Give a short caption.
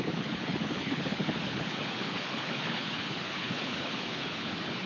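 Stormy sea: a continuous rush of rough surf, with wind gusting on the microphone.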